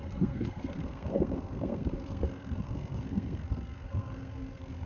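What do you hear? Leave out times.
Bicycle rolling along a concrete path: tyre rumble and wind buffeting the microphone, with a faint steady hum underneath.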